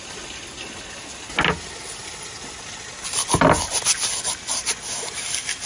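Two sharp wooden knocks, about two seconds apart, as bamboo bowls are set down on a wooden board, then a faint dry crackling of dried herbs crumbled between fingertips.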